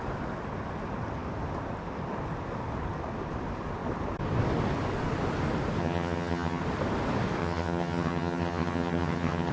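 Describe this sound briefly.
Rushing water of the South Platte River running a little high in spring flow.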